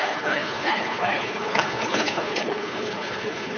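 Steady mechanical hum of a running popsicle machine under background voices. A few sharp metallic clinks come about two seconds in as the stainless-steel popsicle moulds are handled.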